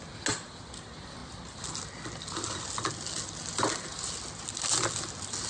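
A few short, sharp clicks and taps over a faint background hiss. The loudest comes about half a second in, with weaker ones near three and four seconds and a small cluster around five seconds.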